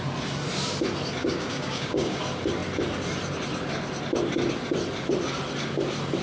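Marker pen writing on a whiteboard: a quick, uneven run of short squeaks and taps as the letters are drawn.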